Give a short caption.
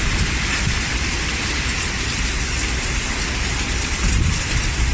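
Typhoon storm: a steady hiss of intense rain under strong wind, with several low rumbling gusts.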